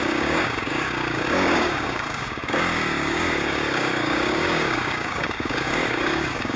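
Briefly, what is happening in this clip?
Dirt bike engine running while riding a rough trail, the engine note repeatedly rising and falling as the throttle opens and closes, with frequent clattering knocks from the bike over bumps.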